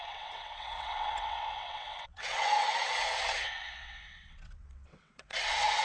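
Motorized toy CAT excavator running, its small electric motor driving the boom. It grows louder twice, about two and five and a half seconds in, and cuts off suddenly shortly before the end.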